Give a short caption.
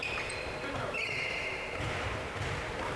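Sneakers squeaking in short chirps on a gym court, among dull thuds of a basketball bouncing, during play in an indoor gym.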